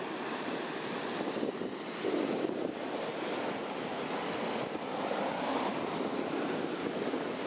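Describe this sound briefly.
Ocean surf breaking and washing up a sandy beach, with wind buffeting the microphone.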